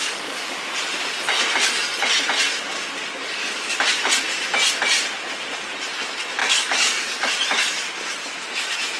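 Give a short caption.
A long rake of freight hopper wagons rolls past with a steady rumble. The wheels clack over the rail joints in repeated clusters of clicks.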